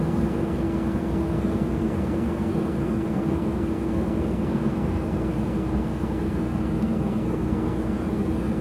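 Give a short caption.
JCB 3DX backhoe loader's diesel engine running steadily while the backhoe arm digs and lifts dirt: one constant hum that hardly changes in pitch or loudness.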